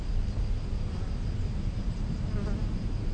Unnamed Road, Somma lombardo VA, Italy - S. Maria Maddalena Bells, recorded from the woods
Bells from the Church of S, Maria Maddalena, recorded from a trail in the woods. Birds chirping and insect buzzing can be heard, along with a plane at low altitude passing by. Recorded with an Olympus LS-14 resting on the ground.
Lombardia, Italia